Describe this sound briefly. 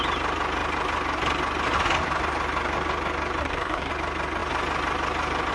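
Diesel tractor engine sound idling steadily with an even knocking beat.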